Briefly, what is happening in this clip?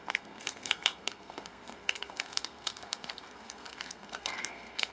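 Plastic packaging crinkling and nylon pouch fabric rustling as a packet of water purification tablets is worked into a small packed pouch, in irregular crackles.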